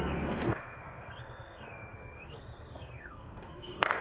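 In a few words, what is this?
mine detector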